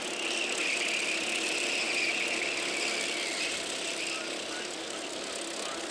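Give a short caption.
A pack of Honda Cadet karts' single-cylinder Honda GX160 four-stroke engines running together on track, several engine notes overlapping into a steady drone.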